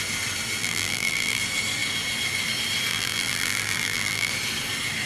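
InStyler rotating hot iron's barrel motor running, a steady high whine over a faint hiss as the heated barrel turns through the hair.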